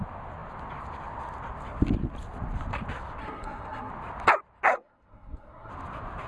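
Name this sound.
dog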